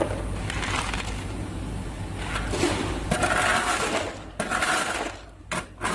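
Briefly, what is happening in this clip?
Clear tube ice clattering and crunching as a hand and a plastic basket stir through a heaped tub of ice cubes.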